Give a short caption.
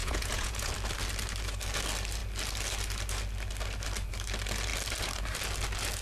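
Clear plastic bags and packets crinkling as they are handled and rummaged through, an irregular, continuous crackle.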